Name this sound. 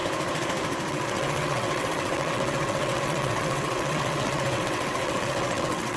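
sewing machine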